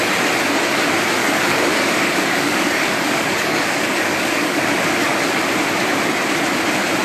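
Torrential rain pouring down in a steady, loud downpour.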